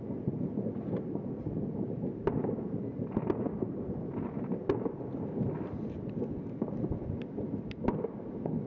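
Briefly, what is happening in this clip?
New Year fireworks and firecrackers going off in the distance.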